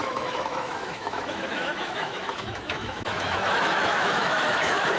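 Studio audience laughing, then breaking into applause about three seconds in.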